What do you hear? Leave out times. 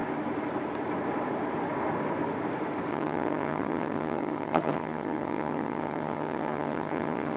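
Steady road and engine noise heard inside a moving car's cabin at highway speed, with a few brief clicks.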